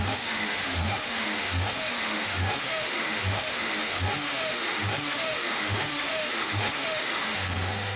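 Suzuki RGV500 Grand Prix motorcycle's V4 two-stroke engine being blipped: about nine quick revs a little under a second apart, each falling straight back, then settling to a steady idle near the end.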